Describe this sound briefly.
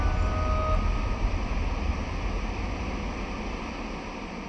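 Steady rumbling hiss that fades out gradually.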